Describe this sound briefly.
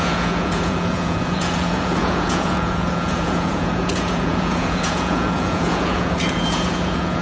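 Melamine short-cycle hot press line running: a steady machine hum with a thin steady high whine over it. Scattered clicks and knocks from boards being handled.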